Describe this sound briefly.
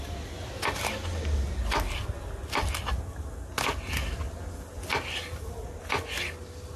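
Chef's knife slicing peppers on a wooden cutting board.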